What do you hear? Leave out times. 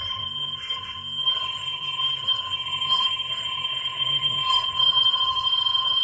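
NOAA Weather Radio warning alarm tone (the 1050 Hz alert tone), one steady unbroken high tone played through a Midland weather alert radio's speaker. It signals that a warning message follows.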